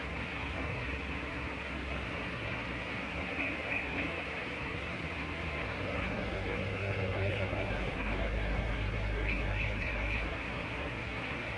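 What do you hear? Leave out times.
Adult southern lapwings (quero-quero) calling in three short runs of quick, high notes, calling to their chick, which has fallen into a storm drain.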